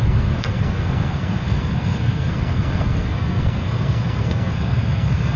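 Steady low outdoor rumble, with a single sharp click about half a second in.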